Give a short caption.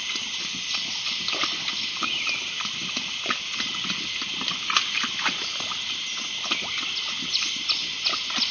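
Animals moving about: many quick clicks and knocks over a steady high-pitched drone.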